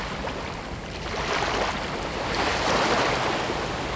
隘門沙灘, Huxi Township - the waves
In the beach, Sound of the waves
Zoom H2n MS +XY
Husi Township, 澎20鄉道, 21 October 2014